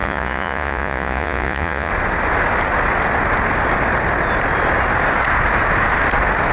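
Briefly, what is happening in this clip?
Steady outdoor hiss from an open-air microphone.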